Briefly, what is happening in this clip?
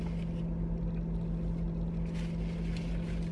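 Steady low hum of a car's engine idling, heard inside the cabin.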